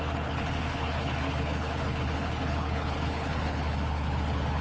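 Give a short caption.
Fendt 1050 Vario tractor's big six-cylinder diesel working steadily under heavy load as it pulls a Farmet Softer 11 disc harrow, with the rush of the discs and tyres through the soil.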